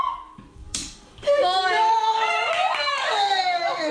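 Women laughing and shrieking excitedly at a near-miss in a balloon-popping game, with one sharp click about a second in.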